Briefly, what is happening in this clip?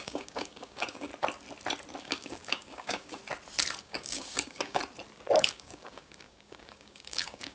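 Biting and chewing of sauce-coated spicy chicken wings and meat being torn from the bone, heard as irregular sharp crunches and clicks throughout.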